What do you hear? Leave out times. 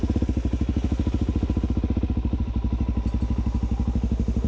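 Dirt bike engine running while riding.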